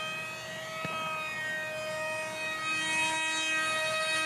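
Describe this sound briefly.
Radio-controlled model airplane's small propeller engine running as it flies overhead: a steady, high whine whose pitch wanders up and down.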